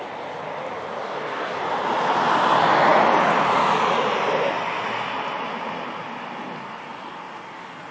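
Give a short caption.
Fighter jet flying over.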